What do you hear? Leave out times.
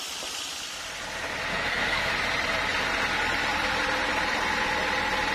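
Band sawmill at work.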